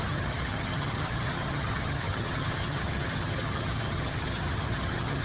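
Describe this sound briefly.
Fountain water jets spraying in a steady hiss over a low rumble, with people talking.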